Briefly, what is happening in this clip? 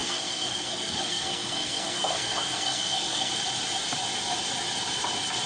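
Large vertical sawmill band saw running steadily with a constant high whine, its blade cutting through a hardwood slab on the log carriage.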